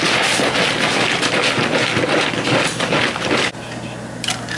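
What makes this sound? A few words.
plastic cup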